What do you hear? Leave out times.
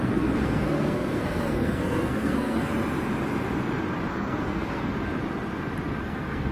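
Steady road traffic at a busy junction.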